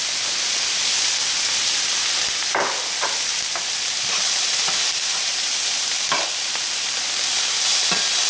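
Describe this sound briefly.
Diced onion and red bell pepper sizzling steadily in cast iron skillets.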